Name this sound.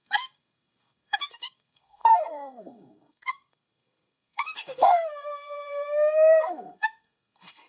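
dog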